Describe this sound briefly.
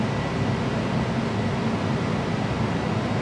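New Coleman TG9S gas furnace running steadily with its draft inducer fan spinning: an even rush of air with a low hum underneath and a faint steady high tone.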